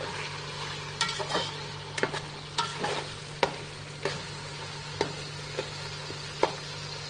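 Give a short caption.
A metal spatula scraping and clinking irregularly against a metal pot as it stirs fish pieces in a tomato mixture, with a steady sizzle of frying underneath.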